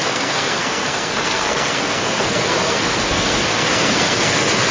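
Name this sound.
wind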